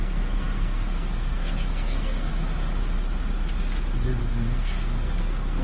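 Diesel car engine idling at a standstill, heard from inside the cabin with the driver's window open, over a steady low hum and traffic noise; a voice is heard briefly about three and a half seconds in.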